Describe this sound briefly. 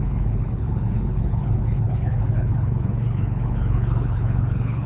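Crowd noise of a busy convention hall: indistinct voices over a steady low rumble.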